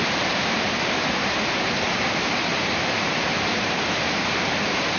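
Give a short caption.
Steady rain falling on dense tree foliage: an even, unbroken hiss that neither builds nor eases.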